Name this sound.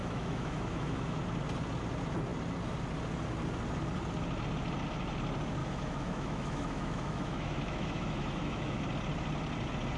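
truck engine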